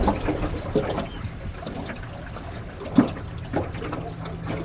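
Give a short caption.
Lake water lapping and splashing against the hull of an aluminum jon boat under way, over a steady low motor hum.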